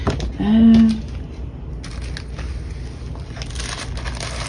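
Thin clear plastic bag crinkling and rustling as it is handled and emptied, with a short hummed voice sound in the first second.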